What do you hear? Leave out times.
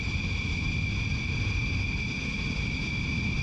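Fighter jet engines running steadily: a constant high-pitched whine over a low rumble, unchanging throughout.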